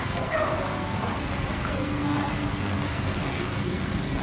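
Steady background noise with a low hum, and faint, brief traces of distant voices now and then.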